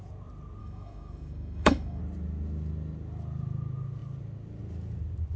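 A single sharp chop of a True Temper Pulaski axe biting into a wooden stump about one and a half seconds in, over a steady low rumble.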